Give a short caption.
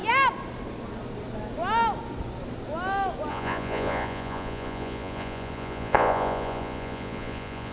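Curlers shouting short sweeping calls in three bursts.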